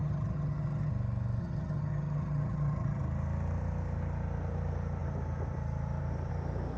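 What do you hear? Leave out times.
ATV engine running steadily on a dirt trail.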